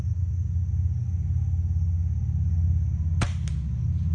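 A single shot from a .25-calibre Hatsan Nova QE PCP air rifle with its built-in sound moderator: one sharp crack about three and a half seconds in, followed a quarter second later by a fainter click. A steady low rumble runs underneath.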